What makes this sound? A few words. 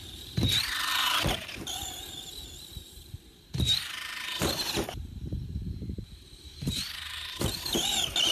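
RC truck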